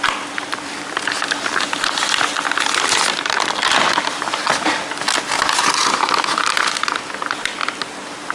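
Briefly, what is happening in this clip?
Cardboard packaging and the plastic anti-static bag of a graphics card being handled: irregular crinkling, rustling and scraping with sharp clicks, over a faint steady hum.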